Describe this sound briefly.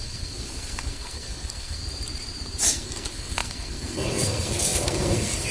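Outdoor ambience: a steady high insect drone over low rumbling on the microphone.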